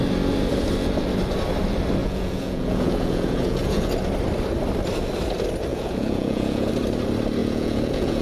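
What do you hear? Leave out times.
BMW F800GS parallel-twin engine running under way as the motorcycle rides along a rough gravel track, with steady wind and road noise.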